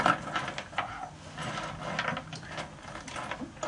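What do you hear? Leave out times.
Lumps of solidified lead, cast by pouring it into water, clinking and scraping against each other and a wooden tabletop as a hand pushes them around, in many short irregular clicks.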